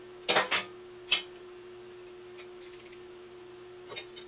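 Hammer striking a freshly bent sheet-metal bracket to finish the bend: three sharp metallic blows in the first second and a half, then a few light taps near the end, over a steady shop hum.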